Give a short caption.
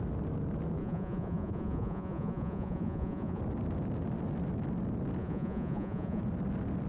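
Van Diemen RF01 Formula Ireland single-seater racing car at speed, its engine running hard under a dense roar. The engine pitch climbs steadily and drops back several times.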